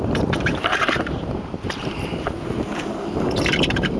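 Wind buffeting the microphone over water lapping at a small fishing boat's hull, with a few short knocks and rustles from handling on board: near the start, about a second in, and near the end.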